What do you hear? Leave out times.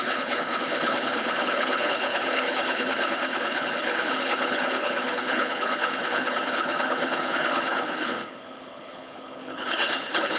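A turning tool cutting a spinning oak blank on a wood lathe: a steady rasping cut.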